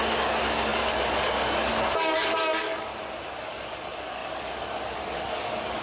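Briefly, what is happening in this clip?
A Canadian National diesel freight locomotive passing with a loud engine rumble.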